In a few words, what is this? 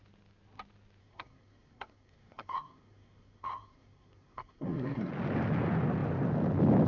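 explosion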